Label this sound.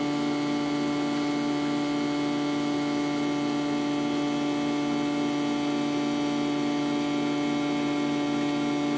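polisher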